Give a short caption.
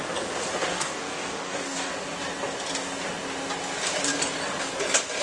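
Cat 320D demolition excavator's long-reach crusher jaw breaking up reinforced concrete: continual crunching and crackling with many sharp knocks of rubble falling, over the steady hum of the running diesel engine.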